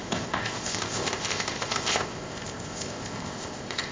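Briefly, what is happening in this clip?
Irregular light clicks and taps of a hex screwdriver and small screws against the plastic back case of a Dell XPS 18 as the case screws are driven back in.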